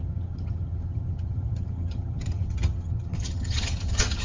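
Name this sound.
foil wrapper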